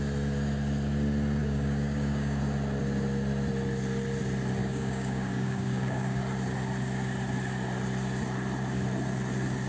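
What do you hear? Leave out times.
Pressure washer running at a steady pitch while its spray hisses against a rally car's bodywork.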